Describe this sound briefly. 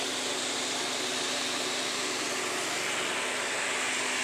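Coffee huller running steadily while hulling dried coffee beans: a continuous mechanical whir with a steady hum.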